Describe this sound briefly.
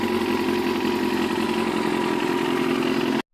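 Yamaha YZF-R6 inline-four engine idling steadily while it warms up after a cold start.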